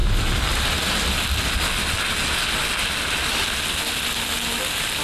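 Makchang (grilled intestines) sizzling on a hot grill pan: a steady, crackling hiss that cuts in suddenly at the start.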